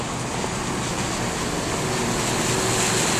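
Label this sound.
rain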